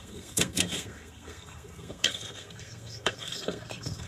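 Sharp clicks and taps, about four of them, as small parts are fitted into a plastic emergency-light housing by hand. A bird coos in the background.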